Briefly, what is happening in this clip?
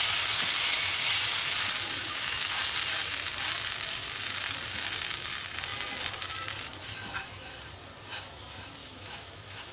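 Liquid orange zarda food colouring hitting lachcha semai vermicelli in a hot pan and sizzling.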